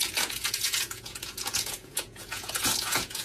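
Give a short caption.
Plastic packaging of catfish fillets crinkling in many quick, irregular crackles as it is handled and opened.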